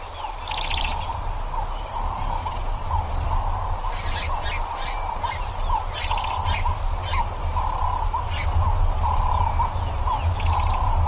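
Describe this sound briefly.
Wild birds and insects calling.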